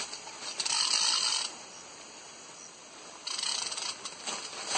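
Spinning fishing reel being cranked under the load of a hooked fish: a faint mechanical whirr in two spells, about a second long near the start and again over the last second and a half, with a sharp knock near the end.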